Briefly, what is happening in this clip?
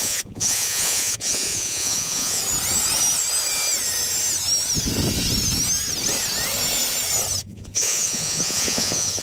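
Cordless drill spinning a stiff drill brush that scrubs car floor carpet, agitating the fibres before extraction. The motor gives a steady high whine over the scrubbing, stopping and starting in several short gaps.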